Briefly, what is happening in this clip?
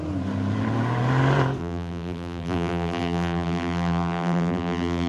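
Porsche Cayman GT4's naturally aspirated flat-six accelerating hard in several drive-bys, its revs climbing repeatedly and dropping back at each gearshift.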